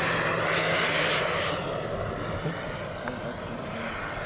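Radio-controlled scale AS350 Écureuil model helicopter in flight, its rotors making a steady rushing noise. The noise is louder for the first second and a half, then drops and stays lower as the model moves off.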